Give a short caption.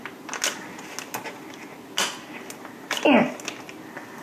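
Scissors snipping at a sealed foil minifigure packet: a few separate sharp clicks of the blades.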